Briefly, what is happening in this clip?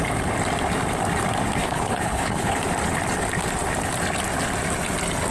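Nutrient solution trickling and flowing steadily through hydroponic growing channels, with a steady high-pitched whine over it.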